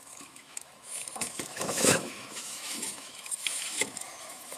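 Wire strippers working on thin 22-gauge hookup wire, with rustling and small clicks from handling the wire. The loudest scrape comes about two seconds in, and a sharp click about four seconds in.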